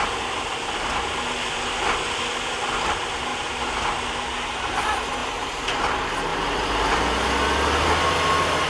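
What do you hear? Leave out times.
Dump truck's diesel engine running while its raised bed tips out a load of dirt and rocks, with the sliding load making a steady rushing noise.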